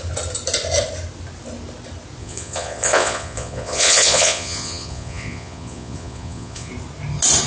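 Hands working electrical cable and a wire stripper: scattered soft rustles and clicks, then two sharp snaps close together near the end as the strippers bite through the wire insulation.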